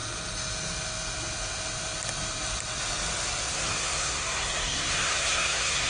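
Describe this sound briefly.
Cordless drill driving a screw into a wooden post. Its motor whines steadily.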